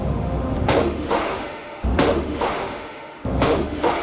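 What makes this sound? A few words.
gunshot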